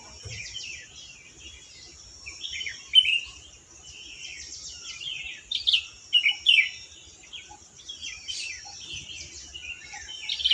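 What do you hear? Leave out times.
Small birds chirping and calling in many short, high notes over a steady high-pitched hiss.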